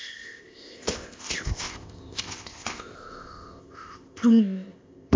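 Packages and bottles handled on a stone kitchen counter: a rustling hiss at first, a few light knocks, then a loud thud about five seconds in as a carton of protein shake is set down on the counter. Just before the thud comes a short sound that falls in pitch.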